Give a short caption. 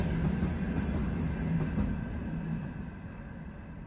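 Freight train's gondola wagons rolling past, wheels clicking over the rail joints.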